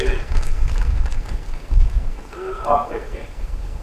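A person's voice speaking briefly, once at the start and again about three seconds in, over a steady low outdoor rumble.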